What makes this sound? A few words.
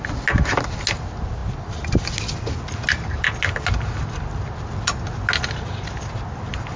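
electric ratchet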